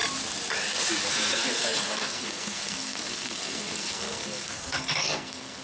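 Okonomiyaki sizzling on a hot teppan griddle, a steady hiss. A metal spatula scrapes and clacks against the griddle, loudest about four and a half seconds in.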